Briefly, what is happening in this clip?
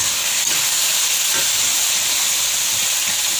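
Eggplant with chili and dried prawn sizzling steadily in an oiled wok.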